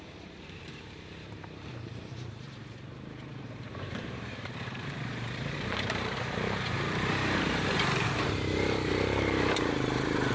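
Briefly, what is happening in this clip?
Two single-cylinder adventure motorcycles, a KTM 390 Adventure and a Royal Enfield Himalayan, climbing a rocky track toward the listener, their engine note growing steadily louder as they approach.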